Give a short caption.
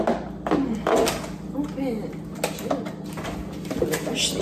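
Kitchen handling noise: a plastic bowl and containers knocked and set down on the counter, several sharp knocks.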